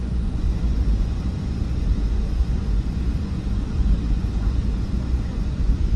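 Steady low rumble of an airliner's engines and rushing air heard inside the passenger cabin on final approach for landing.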